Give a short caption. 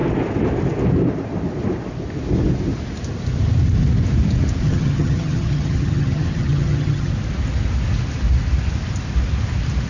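Heavy rain falling steadily in a thunderstorm, with loud thunder.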